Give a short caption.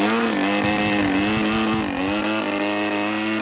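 The 50cc DA-50 two-stroke gasoline engine of a radio-controlled Extra 300L aerobatic plane runs in flight, its pitch rising and falling as the plane manoeuvres.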